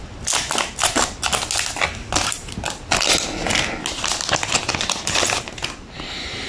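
Foil wrapper of a Yu-Gi-Oh! booster pack crinkling in a run of sharp crackles as it is snipped open with scissors and pulled apart, easing to a softer rustle near the end as the cards come out.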